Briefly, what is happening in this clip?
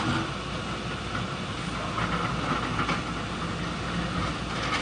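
Backhoe loader diesel engines running while the steel buckets knock and scrape against broken concrete, with irregular sharp clanks and knocks throughout.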